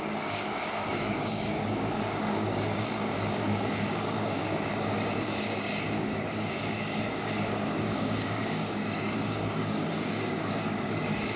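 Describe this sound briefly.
De Havilland Canada Dash 8-300's twin Pratt & Whitney Canada PW123 turboprops running at taxi power, a steady propeller drone and turbine whine as the aircraft taxis.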